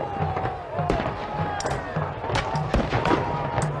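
Black-powder muskets firing in a re-enacted battle: two loud sharp reports, about a second in and near three seconds in, with scattered fainter shots in between.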